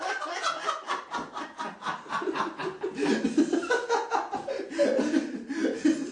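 Laughter: an unbroken run of quick laughing pulses that goes on for several seconds.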